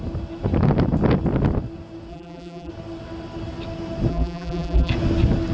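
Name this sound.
crane hoist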